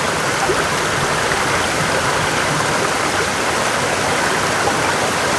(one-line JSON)
{"title": "Trehörningsjö, vattenströmmar - water streams", "date": "2010-07-18 18:50:00", "description": "Water streaming in the rapids Husån, at the location where it was a water power plant around 80 years ago (at the location there exists a lot of material from this old time but the old building is not there anymore, just the metal industrial objects and some old burned house material. Recording was made during the soundwalk on World Listening Day, 18th july 2010.", "latitude": "63.69", "longitude": "18.85", "altitude": "160", "timezone": "Europe/Stockholm"}